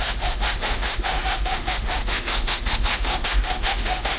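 Hand-twisted pepper mill grinding in a fast, even rhythm of crunchy strokes, about seven a second.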